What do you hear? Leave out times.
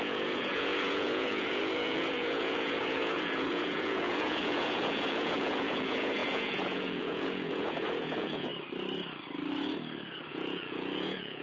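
Motorcycle engine running at speed under heavy wind rush on the microphone, its note rising and falling with the throttle.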